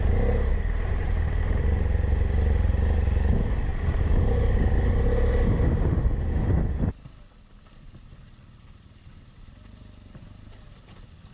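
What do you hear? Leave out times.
Motorcycles running on the move, heard in several short clips cut together. The first stretch carries a steady engine note.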